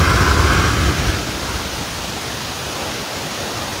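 One audible breath out, about a second and a half long, blowing across a close microphone with a low rumble and a soft hiss.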